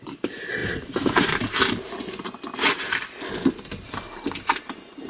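Scissors working at a tight plastic zip tie on a car's shift boot: irregular clicks and snips, with the boot rustling and crinkling as it is handled.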